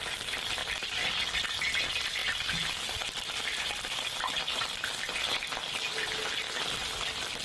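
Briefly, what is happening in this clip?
Two ribeye steaks searing in hot oil in a cast-iron pan: a steady, dense sizzle full of fine crackles.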